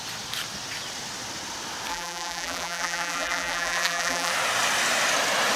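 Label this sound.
vehicle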